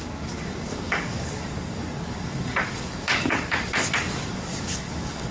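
Chalk tapping and scraping on a chalkboard as a line of math is written: a few scattered taps, then a quick run of about half a dozen near the middle.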